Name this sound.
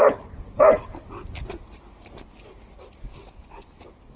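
dog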